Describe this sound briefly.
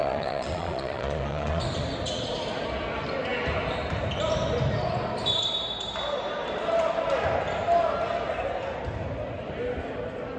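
Basketball bouncing on a hardwood gym floor, with repeated short knocks and sneaker squeaks, over steady crowd and player chatter echoing in a large gym.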